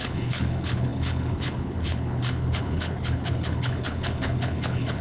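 Chef's knife dicing apple matchsticks into brunoise on a wooden cutting board: a steady run of quick chops, about three a second at first, quickening to about five a second in the second half.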